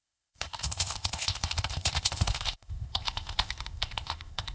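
Fast typing on a computer keyboard: a dense run of key clicks, a brief break about halfway through, then more clicks that thin out toward the end.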